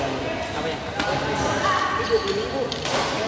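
Badminton rackets striking a shuttlecock in a doubles rally, sharp hits about one and a half to two seconds apart, ringing in a large hall.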